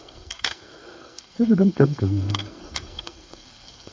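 Meatballs frying gently in oil in a frying pan, a steady quiet sizzle, with a few sharp clicks of metal kitchen utensils.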